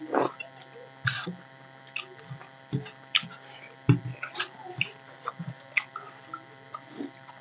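Close mouth sounds of two people eating rice and curry by hand: irregular wet smacks and chewing clicks, with fingers working rice on steel plates. A faint steady electrical hum runs underneath.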